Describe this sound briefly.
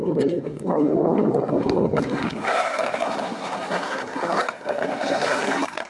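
Skateboard wheels rolling over rough asphalt, a steady rumbling noise.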